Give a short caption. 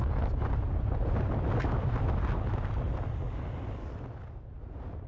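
Wind buffeting the microphone.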